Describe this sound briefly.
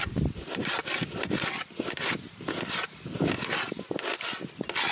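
Dried turmeric pieces being crushed with a stone roller on a flat grinding stone (ammi kal), a run of knocks and scraping rubs.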